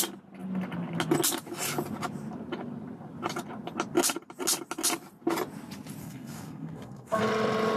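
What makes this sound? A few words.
drill press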